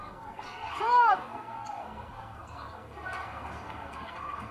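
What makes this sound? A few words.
sneaker squeak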